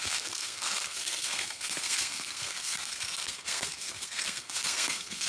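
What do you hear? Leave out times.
Footsteps crunching through leaf litter and pushing through young maple shoots, with frequent sharp snaps and crackles of twigs at irregular intervals.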